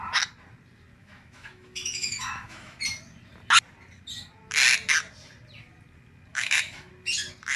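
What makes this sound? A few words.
conure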